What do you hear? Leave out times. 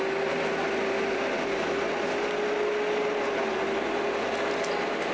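A machine running steadily nearby: a loud, continuous drone with a hum that wavers slightly in pitch.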